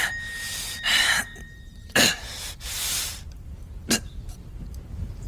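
A man coughing hard several times, with harsh breaths between the coughs, over a low steady hum.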